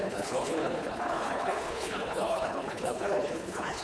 Passage des Arbalétriers, Saint-Denis, France - Centre Commercial Basilique
This recording is one of a series of recording mapping the changing soundscape of Saint-Denis (Recorded with the internal microphones of a Tascam DR-40).
27 May 2019